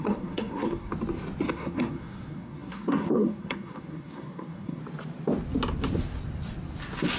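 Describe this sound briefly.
Clicks, taps and knocks of the plastic housing of a Homelite corded electric chainsaw as it is handled and taken apart by hand.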